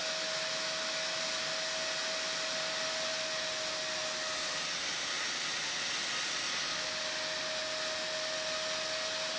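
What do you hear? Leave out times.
Steady whir of a cooling fan on a Peltier cooler's heatsink.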